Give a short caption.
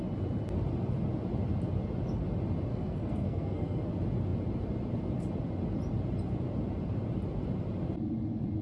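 Boeing 777-300ER cabin noise in flight on the final descent, heard from a window seat: a steady, loud low rumble and rush of the GE90 engines and airflow over the fuselage.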